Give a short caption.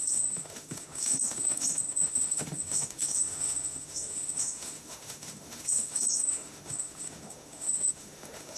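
Yorkshire terrier puppies' paws scrabbling and pattering on puppy training pads as they chase and pounce on a string toy: irregular quick scuffs and small clicks in bursts. A thin high-pitched tone comes and goes throughout.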